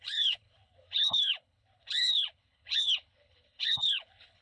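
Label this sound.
kitten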